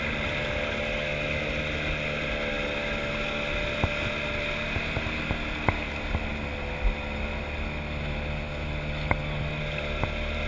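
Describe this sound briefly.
Outboard motor of an inflatable boat running steadily.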